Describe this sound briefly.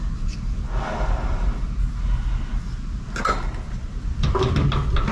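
Hands handling tools and CPVC pipe fittings on top of a water heater: irregular clicks, knocks and clatter.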